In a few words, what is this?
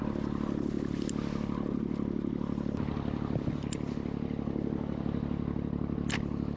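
engine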